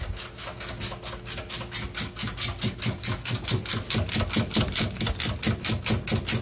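Ratchet wrench clicking rapidly and evenly, about seven clicks a second, as it is worked on a bolt of the alternator bracket, with a few dull knocks.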